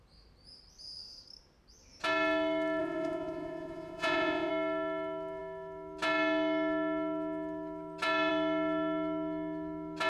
Sound effects > Other mechanisms, engines, machines
250702 08h01 Albi Eglise de la Madeliene - Bells
Subject : Recording the 8am church bells of Albi Madeleine. They ring around 08:00:55s Date YMD : 2025 July 02 Location : Albi 81000 Tarn Occitanie France. Sennheiser MKE600 with stock windcover P48, no filter. Weather : Small wind/breeze of air, grey sky 22° 84% humidity. Processing : Trimmed in Audacity. Notes : Tips : With the handheld nature of it all. You may want to add a HPF even if only 30-40hz.